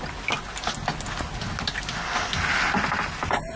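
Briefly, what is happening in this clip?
Call ducklings splashing and dabbling in shallow water: an irregular run of small splashes and drips, a few of them sharper and louder.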